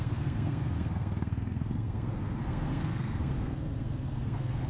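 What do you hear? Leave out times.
Motorcycle engine running steadily, a low drone that holds an even pitch and level.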